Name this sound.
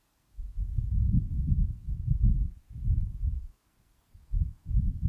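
thumps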